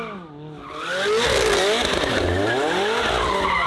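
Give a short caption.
High-revving supercar engine held at high revs.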